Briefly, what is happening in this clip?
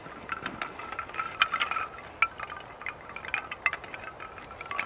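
Homemade bamboo wind chimes knocking together in the wind, each strike with a short ringing tone.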